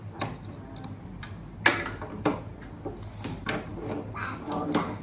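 Small plastic building-block pieces clicking and snapping as they are fitted together, with scattered light knocks; the sharpest click comes a little over one and a half seconds in and another about half a second later.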